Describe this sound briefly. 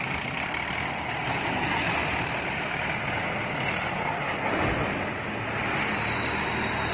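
Tracked rice combine harvester driving and turning on a paved road, its engine running steadily under load, with a high whine that rises and falls again and again.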